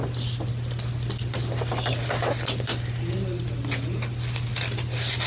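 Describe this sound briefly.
Scissors snipping through a sheet of paper, with the paper rustling as it is handled: scattered short snips and crinkles.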